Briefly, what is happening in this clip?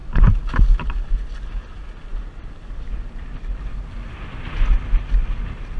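Mountain bike riding down a rocky dirt singletrack.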